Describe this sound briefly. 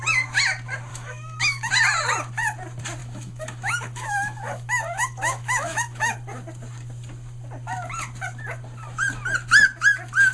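A litter of three-week-old Australian Shepherd puppies crying, whimpering and yipping: many short, high cries overlapping one another, in louder spells, over a steady low hum.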